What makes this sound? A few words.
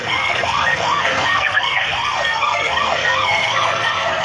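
siren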